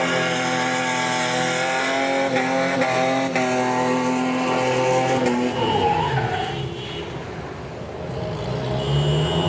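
SUV engine held at high revs while the vehicle drifts on a wet road, a steady high engine note for about six seconds. The revs then drop away, and a lower engine note builds up near the end.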